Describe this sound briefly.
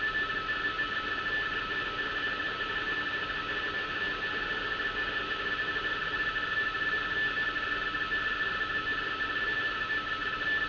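Radioteletype (RTTY) signal from a Target/NASA Marine HF3 shortwave receiver: a steady two-tone warble that keys rapidly between two pitches close together, over radio hiss. It is a live teleprinter data transmission carrying maritime navigational warnings.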